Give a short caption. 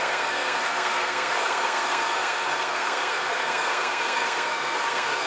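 Small gasoline engine of a portable bandsaw sawmill running steadily while the mill saws a hickory board, a loud even mechanical drone with a blade-cutting hiss.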